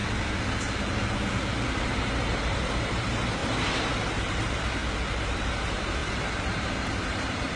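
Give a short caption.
Stormy sea heard from aboard a ship: a steady loud rush of wind and breaking waves over a deep rumble.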